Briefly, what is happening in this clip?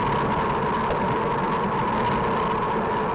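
Wind rushing over the microphone of a camera on a moving road bike, with road noise and a steady high hum.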